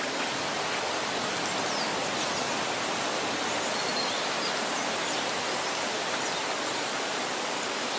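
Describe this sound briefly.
Steady faint outdoor background hiss, like light wind over open ground, with a few faint high chirps.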